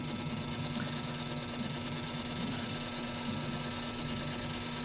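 A small hobby lathe running, its spindle turning a stainless steel workpiece for taper turning: a steady motor hum with a faint high whine, growing slightly louder.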